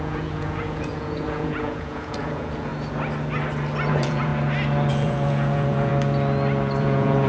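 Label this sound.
machine hum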